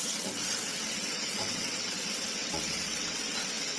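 Thin chicken fillets sizzling in hot olive oil in a nonstick frying pan, a steady hiss.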